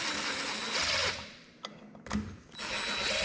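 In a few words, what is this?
power drill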